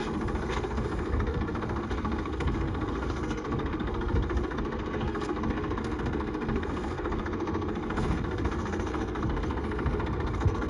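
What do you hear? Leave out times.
Tractor engine idling steadily, with a few faint clicks over it.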